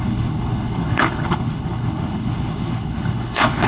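Hard plastic PSA graded-card cases being handled: a sharp plastic click about a second in, then a louder clack near the end followed by a few softer clicks, as slabs knock against each other.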